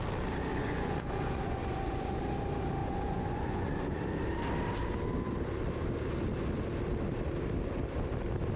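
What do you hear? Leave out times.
Rental go-kart engine running hard on track, its note dropping and climbing again as the revs fall and pick back up, with wind buffeting the microphone throughout.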